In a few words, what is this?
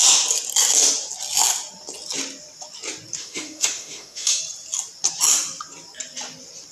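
chewing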